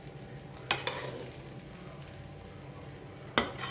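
Metal spatula stirring and tossing fried rice in a metal kadai, striking the pan with a sharp clank about a second in and again near the end. A low steady hum runs underneath.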